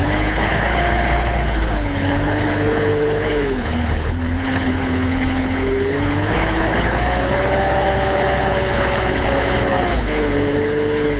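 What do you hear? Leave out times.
Caterpillar 299D XHP compact track loader's turbo diesel engine running as the machine works. Its pitch repeatedly sags and climbs back, with a heavy low rumble underneath.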